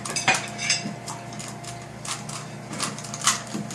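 3×3 plastic Rubik's Cube being turned by hand: its layers give short, irregular clicks, about eight over a few seconds.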